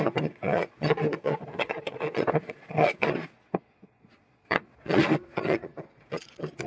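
Steel knife blade and metal tools handled on a wooden workbench: irregular clicks, taps and short scrapes of metal on wood, with a brief quiet spell about halfway through before more knocks.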